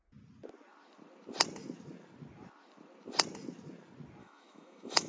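Golf driver striking a ball off the tee: three sharp cracks of the clubface meeting the ball, about a second and a half to two seconds apart, over steady outdoor background noise.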